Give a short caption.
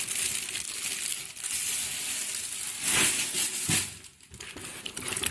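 Plaster of Paris powder being tipped into water in a bucket.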